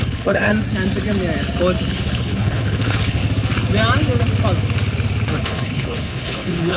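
Motorcycle engine idling close by: a steady low throb that grows stronger toward the middle and fades near the end, with street chatter over it.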